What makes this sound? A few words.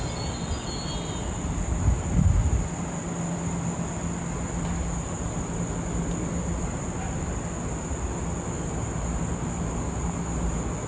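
train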